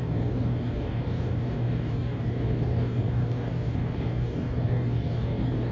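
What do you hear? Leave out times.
Steady low electrical hum with a faint even hiss from an aquarium's running pump motor, unchanging throughout.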